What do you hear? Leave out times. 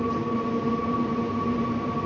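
Steady mechanical hum holding several level tones.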